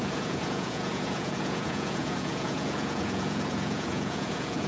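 2003 Toyota Corolla's four-cylinder engine idling with a steady hum and a sputter, the sign of a misfire on cylinder number 1 that has not yet set a code.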